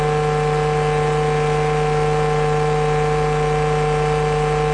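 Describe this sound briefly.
Steady electrical hum made of several fixed tones, a low one strongest, holding unchanged at an even level with no breaks.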